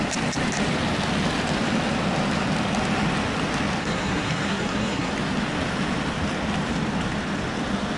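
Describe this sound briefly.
00 gauge model trains running on the layout track: a steady running noise.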